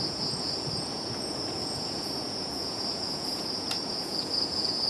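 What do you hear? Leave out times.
Night insects, crickets or similar, keeping up a steady high pulsing trill.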